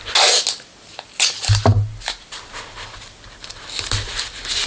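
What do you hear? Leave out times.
Masking-taped newspaper armature being squeezed and handled: irregular crinkling and rustling of tape and paper, with a few sharp knocks and low bumps on the table.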